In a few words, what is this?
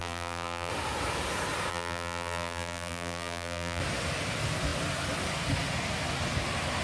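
steam locomotive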